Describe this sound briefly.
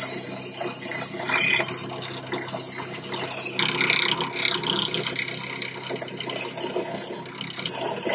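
Drill press motor running steadily with a wire cup brush in the chuck, scrubbing a sheet-steel pencil sharpener housing down to bare metal. The scratchy hiss of the bristles on the steel comes and goes several times as the part is pressed on, turned and eased off.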